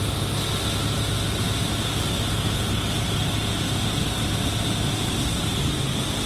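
Motorboat engine running steadily at speed, with wind and rushing water around the hull.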